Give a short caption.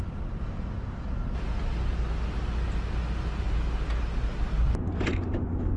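Pickup truck's engine running at low speed as it pulls into a parking space, a steady low rumble.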